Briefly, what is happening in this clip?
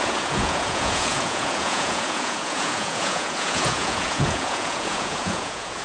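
Steady rush of churning water and waves in a sailing catamaran's wake, with wind buffeting the microphone in low thumps.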